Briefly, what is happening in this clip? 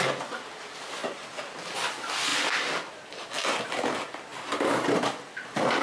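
Packing tape being cut and torn from a cardboard shipping box and its flaps pulled open: a long run of irregular short scraping, tearing and rustling sounds of tape and cardboard.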